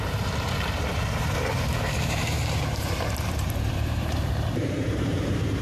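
Toyota 4Runner's V6 engine running at low trail speed, a steady low rumble, with a few small clicks from the tyres over dirt and stones. The tone of the rumble shifts a little about four and a half seconds in.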